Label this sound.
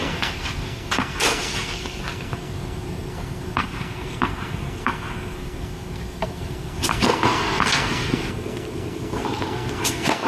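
tennis ball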